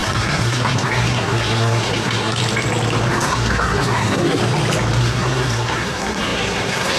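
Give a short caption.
Duck curry cooking in a pot: a dense spatter of small crackles and pops over a steady hiss, with a low hum underneath.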